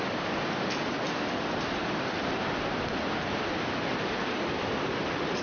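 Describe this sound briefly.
Fast-flowing river rushing steadily, with a couple of faint clicks.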